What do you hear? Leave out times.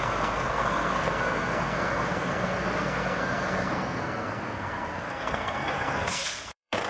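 Detroit Diesel Series 60 12.7-litre inline-six diesel of a Freightliner FLD120 semi tractor running.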